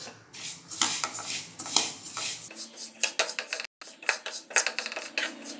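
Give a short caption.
Perforated steel ladle scraping and stirring cumin seeds in a dry aluminium kadai: irregular metal-on-metal scrapes and knocks with the seeds rattling against the pan as they are dry-roasted.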